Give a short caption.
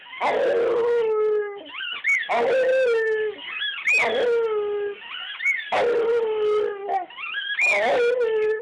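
A dog howling.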